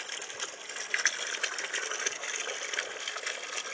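Soapy drain water from an LG steam washer gushing out of the drain hose in a steady stream and splashing into a plastic tub of sudsy water as the washer pumps out.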